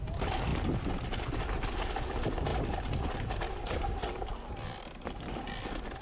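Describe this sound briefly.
Focus Sam2 6.8 e-mountain bike ridden down a dirt forest trail: tyres rolling over packed dirt and leaves, the bike rattling and knocking over bumps, and wind buffeting the microphone.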